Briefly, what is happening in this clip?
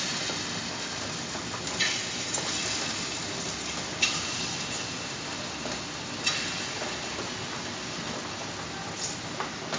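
Hot oil sizzling steadily as small dollops of ground split-pea (matar dal) paste are dropped into it one by one to fry.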